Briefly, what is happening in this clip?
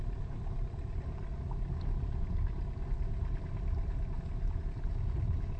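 Yamaha outboard motor idling steadily: a constant low rumble with a steady hum on top.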